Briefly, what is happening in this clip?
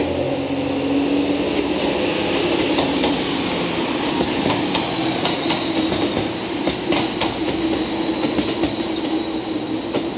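DEC741 electrical inspection diesel railcar coming in at low speed and running past.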